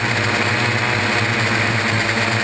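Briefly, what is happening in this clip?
Y6 coaxial multirotor's six brushless motors and propellers running in flight, heard close up from the frame.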